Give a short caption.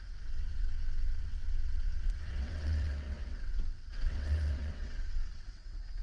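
Inside the cabin of a Citroën BX 14 RE driving at around 100 km/h: steady engine and road noise.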